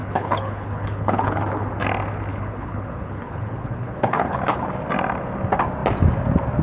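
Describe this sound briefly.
Racquet frontón rally.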